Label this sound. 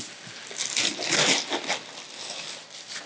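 rustling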